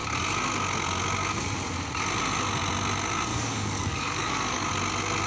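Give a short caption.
Belarus 510 tractor's diesel engine working under load to pull a heavily loaded trolley stuck in mud.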